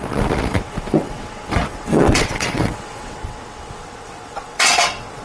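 Metal engine parts being handled in a workshop: a few scraping knocks and clunks, then a sharp, ringing metallic clink about four and a half seconds in.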